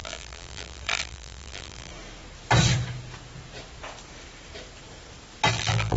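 Spatula knocking and scraping against a frying pan and plate while stewed eggplant is lifted out and plated: a few short clatters, the loudest about two and a half seconds in and another cluster near the end.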